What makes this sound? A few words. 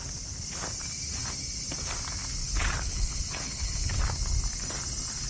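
footsteps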